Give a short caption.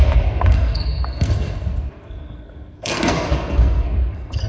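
Badminton rallies.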